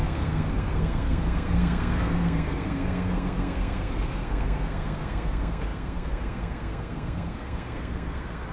Walking on the road, Traffic noise, Thunder sound